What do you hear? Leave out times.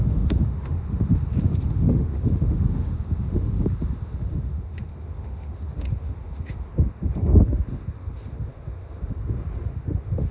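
Wind buffeting the microphone: an uneven low rumble that gusts up and down.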